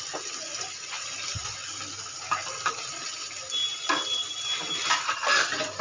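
Thick sauce simmering and bubbling in a nonstick frying pan on a gas burner, as a silicone spatula stirs it, scraping and knocking against the pan several times in the second half.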